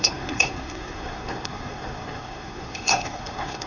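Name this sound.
fork and plate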